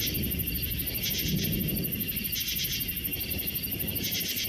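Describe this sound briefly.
Thunder rumbling low and dying away.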